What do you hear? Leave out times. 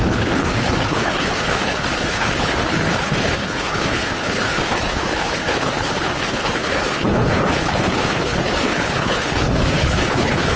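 Heavy rain falling steadily on a tent.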